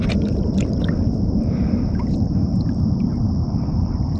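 Light water sloshing and dripping beside a kayak as a redfish is lowered into the water by its tail and released, over a steady low rumble with a few faint ticks.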